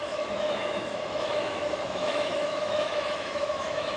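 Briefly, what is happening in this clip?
Intermodal freight train cars rolling past at speed, a steady rumble and rattle of wheels on rail, with a steady high tone running through it.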